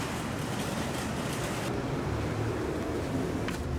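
Shopping cart wheels rolling over a tiled floor: a steady, noisy rumble that shifts in tone about two seconds in.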